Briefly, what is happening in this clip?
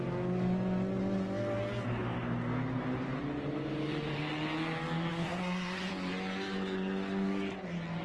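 Several rear-wheel-drive Lada 'classic' race cars running hard on an ice track, their engines at high revs at once, pitches rising and falling as they lift and accelerate through the corners.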